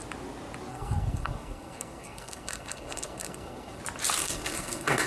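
Small clear plastic compartment box being handled while a split ring is picked out of it: light scattered clicks and rattles of plastic and small metal parts, a louder rustle about four seconds in and a sharp click near the end.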